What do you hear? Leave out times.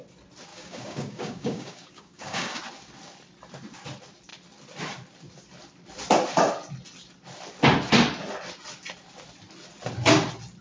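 Black plastic bag rustling and crinkling as it is handled and pulled open by hand, in irregular bursts.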